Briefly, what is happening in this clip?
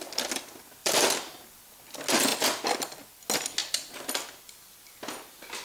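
Hand work on car parts: an irregular run of clicks, scrapes and rattles from tools and parts being handled.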